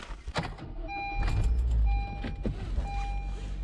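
A Honda Fit's four-cylinder engine starting about a second in and then idling, with a dashboard warning chime beeping about once a second over it. A few clicks and knocks come from moving about in the seat before it starts.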